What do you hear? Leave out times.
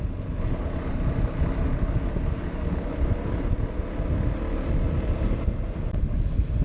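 KTM Duke single-cylinder motorcycle engine running at riding speed under heavy wind noise on the camera microphone, its pitch gliding up and down several times as the throttle changes.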